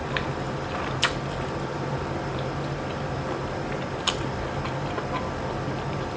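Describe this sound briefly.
Close-up chewing and mouth sounds of a person eating rice and curry by hand, with scattered short sharp smacks and crunches. A steady low hum runs underneath.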